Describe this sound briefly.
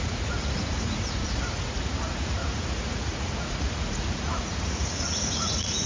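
Outdoor ambience with a steady low rumble and faint bird calls.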